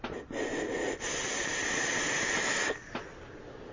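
A long draw on a tube vape mod: a steady hiss of air pulled through the atomizer for nearly two seconds, with a faint thin whistle, cutting off abruptly, then a small click.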